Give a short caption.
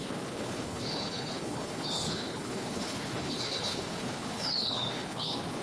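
Birds chirping.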